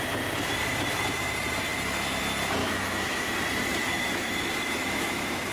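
Reciprocating saw running steadily as it cuts into a door frame, its motor whine holding an even pitch with a brief dip about two and a half seconds in.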